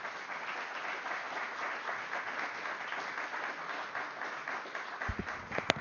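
Audience applauding steadily, with a few low thumps and one sharp knock near the end.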